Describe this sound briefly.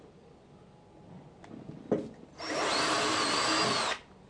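Cordless drill boring nail holes through the overlapping lap of wooden clinker planks for the copper boat nails.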